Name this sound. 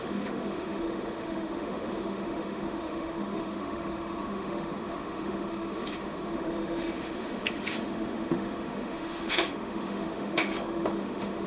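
spatula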